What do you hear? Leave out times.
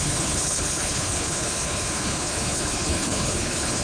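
Plastic film pelletizing line running: steady, even machine noise from its motors and extruder drive, with a constant hiss and a faint hum.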